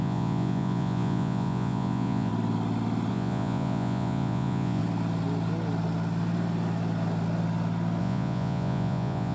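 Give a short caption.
John Deere 5045D's three-cylinder diesel engine running steadily under load as the tractor drives a PTO rotavator through flooded rice-field mud.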